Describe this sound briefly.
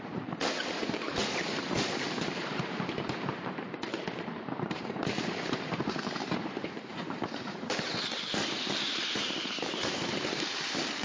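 A large fireworks display: a dense, unbroken barrage of shell bursts, bangs and crackling, many explosions overlapping.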